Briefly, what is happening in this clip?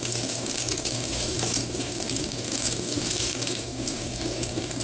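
Chicken salami slices sizzling and crackling as they fry in melted butter, over a steady low hum.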